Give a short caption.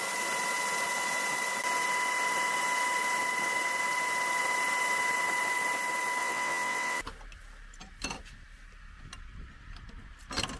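UH-60 Black Hawk helicopter cabin noise in flight: a loud steady roar with a high steady whine.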